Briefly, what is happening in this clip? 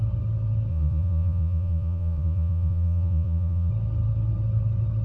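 Gas fireplace running: a steady low rumble with a faint even hum above it.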